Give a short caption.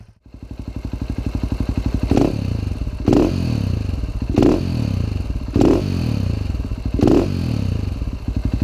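Husaberg FE 390 four-stroke single-cylinder engine idling through an FMF Q4 muffler with its spark arrestor removed, blipped over and over.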